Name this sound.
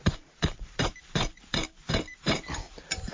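pick-mattock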